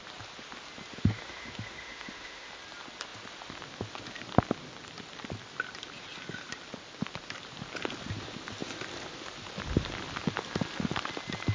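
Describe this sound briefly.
Pouring rain falling steadily, with many separate drops ticking sharply close by.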